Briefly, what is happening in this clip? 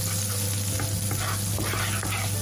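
Butter melting and sizzling in a hot non-stick pan: a steady hiss with scattered small pops and crackles, while a wooden spatula stirs the pieces around the pan. A steady low hum runs underneath.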